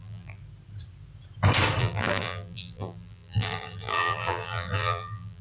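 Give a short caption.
Kitchenware clattering.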